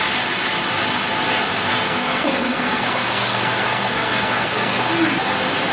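Semi-automatic cask washer running its wash cycle, jets blasting inside two upturned casks on its cleaning heads: a steady hissing rush that starts abruptly.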